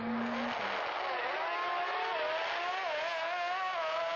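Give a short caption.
Rotary-engined race cars, Mazda RX-7s, running hard, their exhaust notes rising and falling through the gears. There are several clips one after another, the pitch changing abruptly between them.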